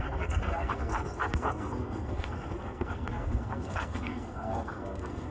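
Dogs playing rough together, panting, with a brief whine near the end and two sharp clicks in the middle.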